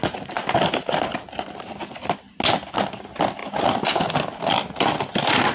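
Plastic blister packaging and cardboard insert of a Beyblade toy crinkling and crackling as they are opened by hand: a rapid, irregular run of clicks with a brief pause near the middle.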